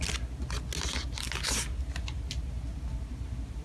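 A foil Pokémon booster pack wrapper crinkling and being torn open, a cluster of sharp crackles and a short rustling tear in the first two seconds, followed by a few faint ticks as the cards are handled.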